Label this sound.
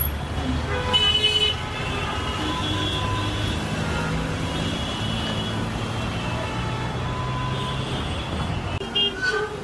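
road traffic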